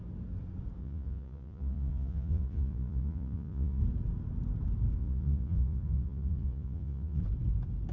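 Road and wind noise inside a moving Toyota Prius's cabin: a steady low rumble that grows louder about two seconds in.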